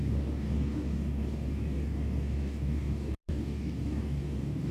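A steady low rumbling hum, dropping out completely for an instant about three and a half seconds in.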